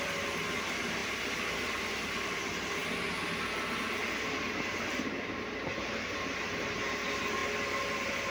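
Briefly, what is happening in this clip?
Steady mechanical whirring noise with a thin, high hum held at one pitch.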